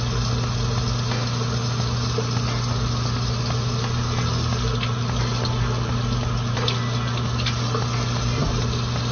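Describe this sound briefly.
Bathroom tap left running: a steady, unbroken rush of water with a low hum beneath it.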